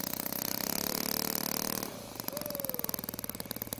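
Small engine of a radio-controlled model T-28 Trojan running as the plane taxis. It is throttled up louder for about the first two seconds, then drops back to a steady idle with a rapid, even putter.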